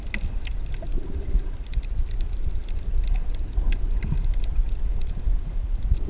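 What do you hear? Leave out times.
Underwater water noise: a low rumble of moving water with scattered faint clicks.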